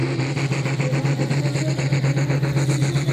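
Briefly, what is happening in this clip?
Turbocharged diesel engine of a modified New Holland pulling tractor at full throttle, dragging a weight sled.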